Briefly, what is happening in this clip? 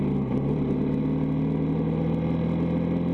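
Dirt bike engine heard on board, accelerating up through the gears.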